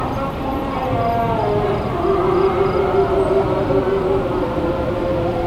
Nord, Saint Louis, Senegal - Fisherman's Village
Standing at the corner of the island facing the archipelago and the Fisherman's Village, this recording was taken at midnight. There was a huge crescent moon overhead. There were dozens of sleeping dogs lying all around me in the sand. There was a breeze coming off the ocean. In the recording you can hear all of the prayers from different mosques on the archipelago. Recorded with a Zoom H4.